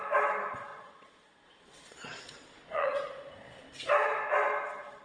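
A dog barking about five times: two barks near the start, then three more from the middle on.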